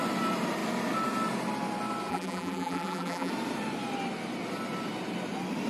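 Diesel engine of an SDLG wheel loader running steadily under a reversing alarm giving short, evenly spaced beeps about once a second, which fade in the second half.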